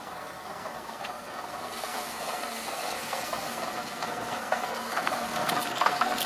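Underfloor diesel engine of an AEC Regal IV RF-class single-deck coach running as the coach drives slowly past close by, growing louder as it nears. The sound cuts off suddenly near the end.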